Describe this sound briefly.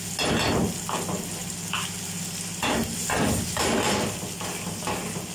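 Chicken strips and chopped tomatoes sizzling in a frying pan with a steady hiss, while a wooden spoon stirs them, scraping against the pan in irregular strokes.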